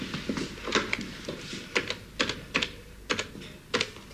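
Irregular short plastic clicks, often in quick pairs, of telephone buttons being pressed as a number is dialled.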